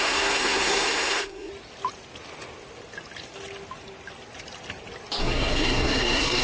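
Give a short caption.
Water pouring from a small stone waterfall into a garden pond, splashing steadily.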